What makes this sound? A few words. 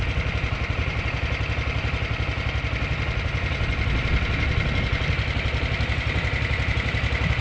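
boat engine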